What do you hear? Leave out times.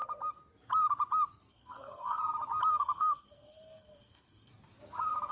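Zebra dove (perkutut) cooing.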